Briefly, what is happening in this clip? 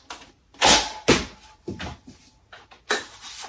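Nerf N-Strike Blazin' Bow being shot repeatedly: the pull-back-and-release spring plunger firing its big foam arrows, with arrows smacking into the target and wall. It makes about twenty sharp thumps and smacks, often two in quick succession.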